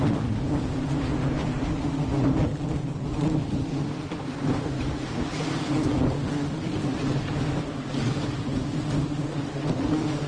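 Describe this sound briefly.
A swarm of giant honey bees (Apis dorsata) buzzing close around, a dense steady drone from a disturbed colony whose comb is being cut from the tree.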